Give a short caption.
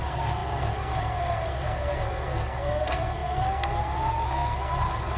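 Emergency vehicle siren wailing slowly.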